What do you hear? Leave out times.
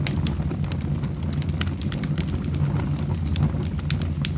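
Log fire in a fireplace crackling faintly, with scattered sharp pops.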